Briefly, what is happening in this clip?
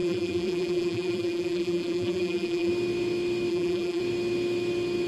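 Vacuum cleaner running steadily: a constant motor hum with a higher whine over an even rush of air, unchanged throughout.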